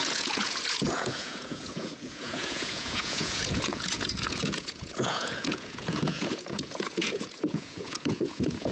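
Water splashing and sloshing as a hooked fish is landed at the side of a fishing boat, followed in the second half by a run of sharp knocks and rattles as the fish is handled in the boat.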